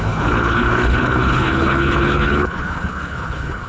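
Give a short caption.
A sport bike's engine revving loud as it accelerates.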